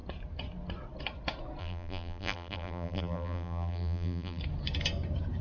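Irregular small metal clicks and ticks, several a second, as a 4mm T-handle hex key is turned to back out a small set bolt on an e-bike's rear dropout, over a low steady hum.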